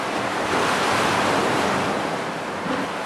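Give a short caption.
Wind buffeting the microphone.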